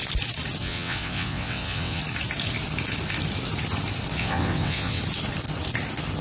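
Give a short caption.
Masala-marinated sardines shallow-frying in hot oil in a pan, sizzling steadily with many small pops.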